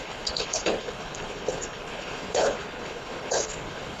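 A few faint, scattered clicks of a computer mouse and keyboard, the loudest about two and a half seconds in, over near-silent room tone.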